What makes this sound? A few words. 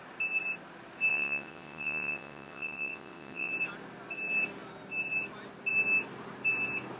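back-up alarm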